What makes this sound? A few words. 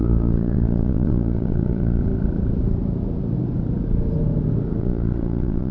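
model jet engine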